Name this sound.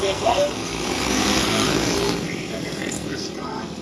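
motorcycle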